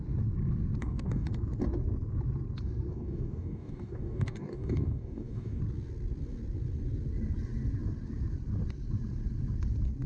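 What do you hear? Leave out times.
Wind buffeting the microphone over the rumble and rattle of a cyclocross bike ridden across rough ground, with scattered sharp clicks and knocks.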